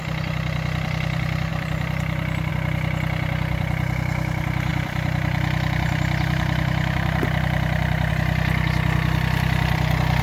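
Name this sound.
tractor engine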